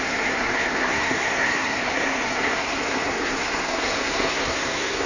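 Shark Apex upright vacuum cleaner running steadily as it is pushed over carpet: a rush of air from the motor with a thin, high whine over it.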